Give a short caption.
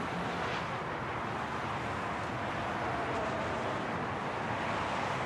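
Steady road-traffic noise: an even rush with no clear rise or fall.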